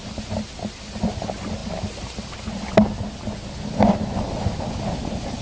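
An angler lands a small hooked rockfish on a light lure rod, with two sharp clicks or knocks about a second apart over a steady low background hiss.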